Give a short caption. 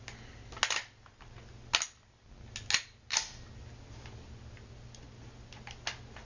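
A handful of short, sharp clicks and snaps.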